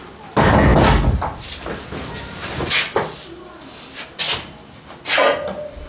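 Household knocks and thumps: a sharp click, then a heavy thud about half a second in, then three lighter knocks about a second and a half apart, the last carrying a short squeak.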